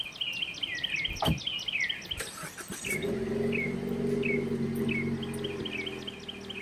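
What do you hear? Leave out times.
Birds calling with a long run of short, falling chirps, broken by a few sharp knocks as the Jeep Wrangler's tailgate and door are shut.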